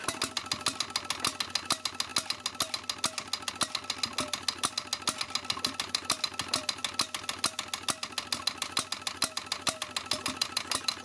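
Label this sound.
stationary engine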